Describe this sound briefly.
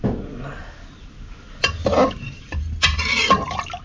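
Water sloshing in an aluminium pot as rice soaking in it is stirred with a ladle.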